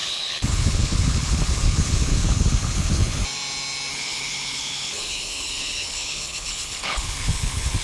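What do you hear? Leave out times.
Electric angle grinder with a cutting wheel running at full speed and grinding the edge of a metal plate to clean up a rough jigsaw cut.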